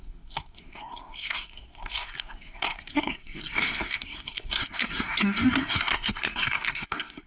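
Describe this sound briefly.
Close-miked eating: a person biting and chewing crunchy food.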